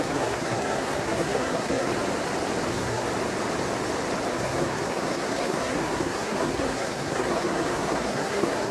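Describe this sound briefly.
Steady rushing of running water.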